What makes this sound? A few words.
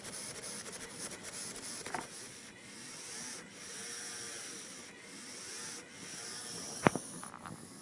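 small motor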